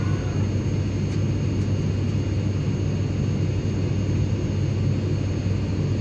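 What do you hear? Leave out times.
Steady airliner cabin noise: an even, low rumble of engines and airflow heard from inside the passenger cabin.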